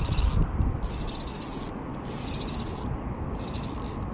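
Spinning reel being cranked to reel in a hooked fish: a steady mechanical whir, with a couple of handling bumps about half a second in.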